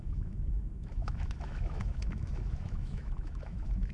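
Low wind rumble on the microphone. From about a second in come scattered small splashes and ticks as a hooked calico bass thrashes at the water's surface beside a kayak.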